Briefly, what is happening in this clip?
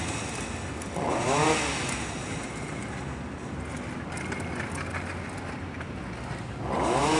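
Motor vehicle engines: a low steady engine hum.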